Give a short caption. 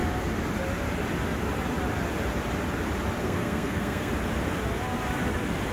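Water rushing and churning in a canal lock's gate recess as the lock's water level is changed: a steady, even rush of white water, with faint voices of onlookers over it.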